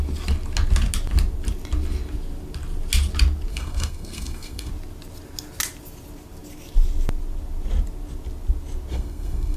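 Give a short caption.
Gel pens scribbling small colour swatches onto a sheet of paper on a desk, giving a low rubbing from the paper and desk. Scattered sharp plastic clicks come from pen caps and from pens being taken out of their plastic case.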